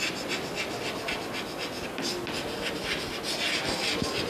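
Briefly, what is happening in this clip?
Chalk writing on a chalkboard: a faint run of short scratching strokes with a few sharper taps as letters are formed.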